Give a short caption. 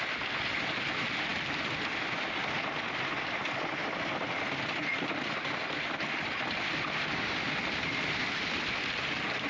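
Hoosier Hurricane wooden roller coaster train running its circuit from the back row: a steady, loud rush of wind over the camera microphone mixed with the rumble of the wheels on the wooden track.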